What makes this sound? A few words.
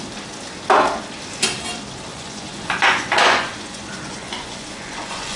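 cooking pan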